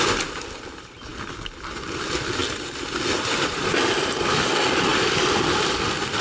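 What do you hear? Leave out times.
Gravel being poured from a bag into a drainage trench and worked by hand, crunching and rattling, with plastic moisture-barrier sheeting crinkling.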